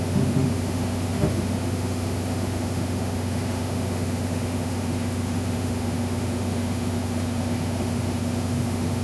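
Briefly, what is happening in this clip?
Steady low mechanical hum.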